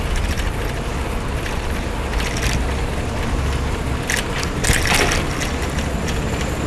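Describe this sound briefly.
Mamachari city bicycle being ridden: a steady low rumble of tyres and wind with a few light rattling clicks from the bike.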